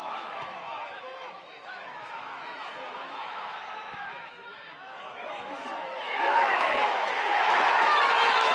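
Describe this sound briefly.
Football ground atmosphere: a small crowd and players shouting indistinctly.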